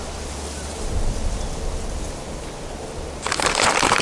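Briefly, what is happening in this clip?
Low wind rumble on the microphone.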